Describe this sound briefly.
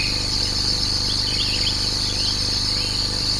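Steady high-pitched chorus of insects.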